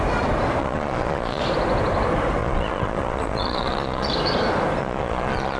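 Steady low background noise of an outdoor station, with a few faint bird chirps about one and a half seconds and about three and a half to four seconds in.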